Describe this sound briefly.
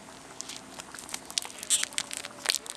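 Octopus fried rice sizzling and crackling in an oiled pan.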